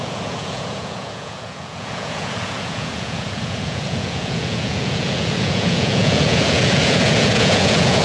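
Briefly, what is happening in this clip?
Sea waves breaking and washing over a pebble beach, a steady hiss that swells and recedes in slow surges.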